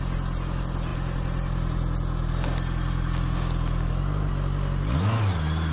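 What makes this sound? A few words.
motorcycle engine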